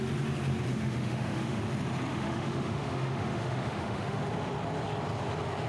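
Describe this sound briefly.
Dirt track race cars running at speed around the oval, their engines making a loud, steady drone whose pitch wavers a little.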